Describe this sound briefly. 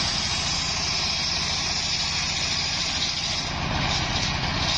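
Homemade engine-driven circular sawmill running steadily while its blade rips a coconut-wood log lengthwise into planks.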